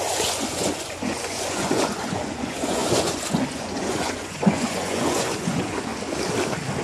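A horse wading through a creek, its legs splashing and sloshing through the water in irregular bursts with each stride.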